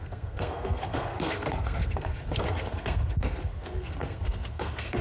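A sepak takraw ball being kicked in a rally: a string of sharp, irregular smacks of foot on ball, with players' running footsteps on the concrete court in between.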